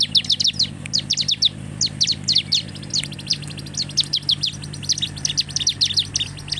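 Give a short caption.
Bar-winged prinia singing: bursts of rapid, sharp chirps, one burst after another.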